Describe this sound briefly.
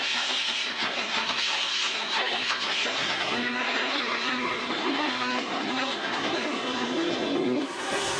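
Steam locomotive chime whistles blowing a series of long blasts, with the pitch bending as the whistle is feathered, against hissing steam and rolling train noise.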